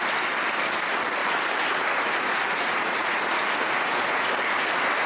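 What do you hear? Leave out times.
Audience applauding: long, even applause with no let-up.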